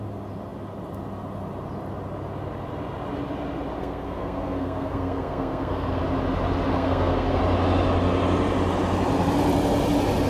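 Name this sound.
vehicle engine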